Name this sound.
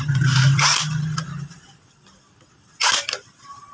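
power driver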